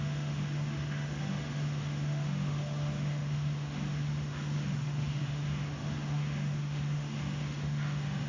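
Steady low machine hum that does not change, with a TIG arc burning continuously on stainless steel pipe as filler rod is fed in.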